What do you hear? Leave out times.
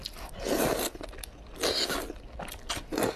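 Close-miked eating of noodles in a red broth.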